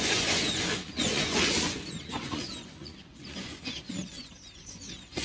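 Chickens clucking and small birds chirping, over a steady background hiss.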